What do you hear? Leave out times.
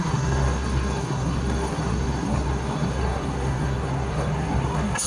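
Steady low rumble of a motor vehicle engine running and road traffic.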